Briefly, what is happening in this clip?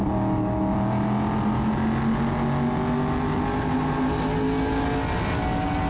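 SK Modified race car's V8 engine heard from inside the cockpit at racing speed.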